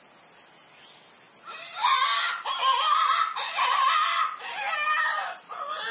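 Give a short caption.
Woods background with a steady high hum and a few bird chirps.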